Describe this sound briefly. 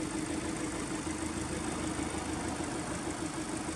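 Subaru Impreza WRX STi Version IV (GC8) turbocharged EJ20 flat-four engine idling steadily, heard from over the open engine bay.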